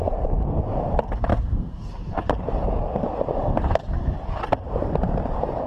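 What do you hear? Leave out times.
Skateboard wheels rolling on a mini ramp, a steady rumble that dips briefly a few times, with many sharp clacks from the board and trucks.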